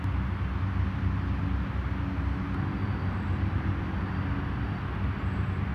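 A steady, loud low engine drone with a hum holds through the whole stretch. No putter strike stands out above it.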